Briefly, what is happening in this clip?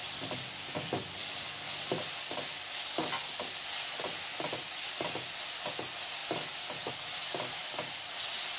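Chopped apple frying in ghee in a nonstick pan, with a steady sizzle.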